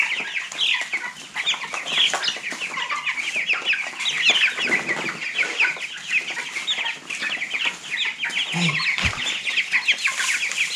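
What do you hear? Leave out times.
A flock of young chicks, mostly Cornish cross broilers, peeping without pause as they feed, many short falling chirps overlapping.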